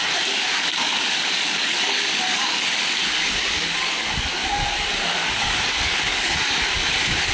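Heavy rain pouring steadily, a continuous hiss of rain and running water. About halfway through, a low rumbling joins in underneath.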